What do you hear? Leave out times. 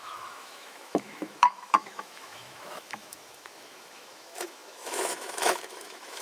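A dark chocolate bar snapped by hand, its pieces clicking sharply against a glass bowl a few times.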